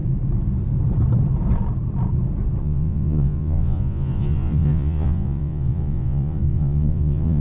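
Steady low rumble of a car's engine and tyres heard from inside the cabin while driving, with a few brief bumps.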